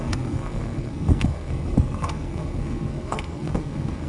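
A torque wrench being worked on the fitting of a dual oil filter mount: about six irregular metallic clicks and ticks from the ratchet and tool, over a steady low hum.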